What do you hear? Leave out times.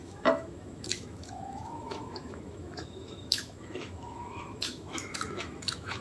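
A person chewing a mouthful of rice and mutton curry eaten by hand, close to the microphone, with many short, sharp, irregular clicks of the mouth.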